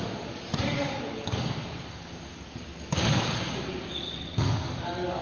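Volleyball being struck and bouncing on a gym floor during play: a series of sharp smacks, the loudest two about three and four and a half seconds in.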